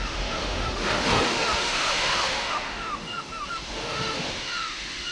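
Nature-sounds ambience: a wave-like rushing noise swells and fades about half a second in, with a bird chirping repeatedly, a few short chirps a second.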